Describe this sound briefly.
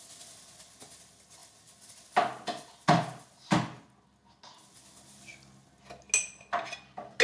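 Metal spoon stirring popcorn in a glass bowl.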